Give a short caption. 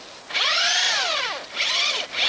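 Traxxas Rustler electric RC truck's brushed motor and gears whining, the pitch rising and falling with the throttle.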